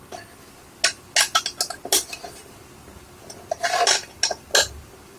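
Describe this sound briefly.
Irregular metallic clicks and clinks of an Allen key turning a screw into the Z-axis bottom bearing block on a metal 3D printer frame.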